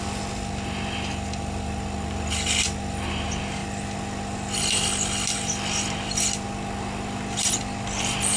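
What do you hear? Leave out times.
Small sharp clicks and taps of soldering tools and a flux syringe handled over a laptop motherboard during solder rework, a dozen or so scattered through.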